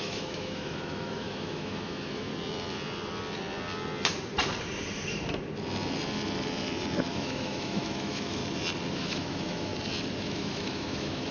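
SR-LWL-F2500 laser welding line running while it welds copper tubes to an absorber plate: a steady whirring machine noise, with two sharp clicks a little before halfway.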